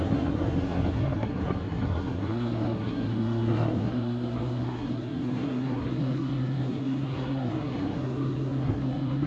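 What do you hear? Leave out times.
Motorcycle engine running steadily, heard from the rider's seat over rushing wind on the microphone. Its pitch steps and settles a few times as the speed changes.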